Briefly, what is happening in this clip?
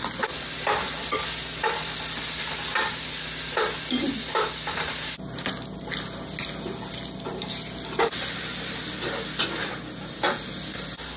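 A metal spoon stirring seasoned shrimp in a glass mixing bowl.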